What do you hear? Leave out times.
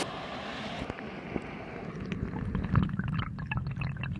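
Flowing water rushing steadily, cut abruptly between clips: a long even rush.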